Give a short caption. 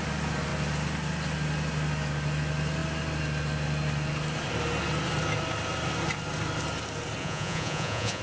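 New Holland T7.270 tractor's six-cylinder diesel engine pulling a reversible plough through stubble under load, a steady drone.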